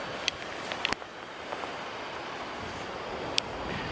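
Steady, fairly quiet hiss of wind on the microphone outdoors, with a few faint clicks.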